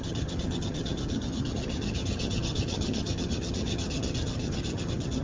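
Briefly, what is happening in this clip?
Fine 6000-grit wet sandpaper rubbed by hand side to side across the 2K clear coat of a plastic scale-model car body: a faint, steady rubbing as it cuts out the coarser 4000-grit scratches.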